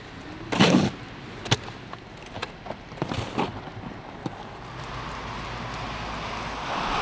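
A shovel digging into packed snow and ice around a parked car's tyre: a long scrape about half a second in, followed by several sharp hits and scrapes. In the second half, a steady outdoor rush builds and grows louder near the end.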